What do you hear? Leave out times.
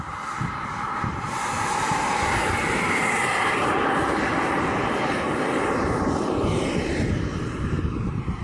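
RC model jet's K180G turbine at full power on the takeoff roll.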